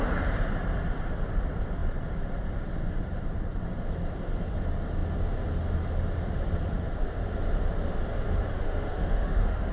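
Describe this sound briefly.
A car driving along a road: steady tyre and road noise over a low rumble.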